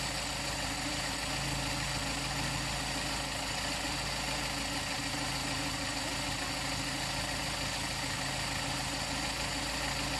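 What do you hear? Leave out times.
Toyota 2E four-cylinder engine idling steadily through an Aisan carburetor with the air cleaner off. It is warming up from a cold start on its electric automatic choke.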